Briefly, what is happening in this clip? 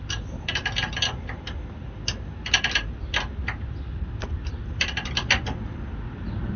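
Irregular metal clicks and clinks of a wrench on a fuel-line fitting as a new fuel filter is tightened in place, some coming in quick runs, over a low steady rumble.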